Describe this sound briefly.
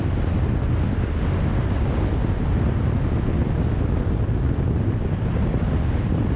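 Steady wind rushing over the camera microphone on a moving motorcycle, with the low rumble of the Harley-Davidson V-twin underneath at a constant cruising speed.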